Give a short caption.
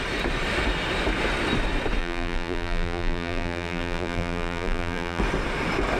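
Heritage passenger carriages rolling past on jointed track, with a steady rumble and wheels clicking over the rail joints.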